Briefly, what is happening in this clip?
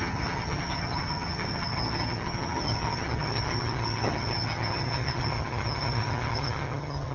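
Komatsu D50P crawler bulldozer's diesel engine running steadily under working load.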